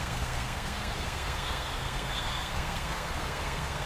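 Steady rush of a swollen, fast-flowing river, with a low rumble underneath.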